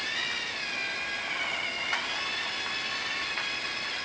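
LEGO DUPLO steam train's battery motor and gears whining as the locomotive runs around the plastic track, the pitch wavering a little, with a couple of light clicks.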